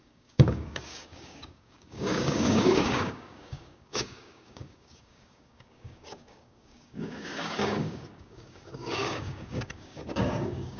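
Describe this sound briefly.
3D-printed plastic socket organizer rails being handled on a table: sharp knocks as pieces are set down, with stretches of plastic sliding and rubbing.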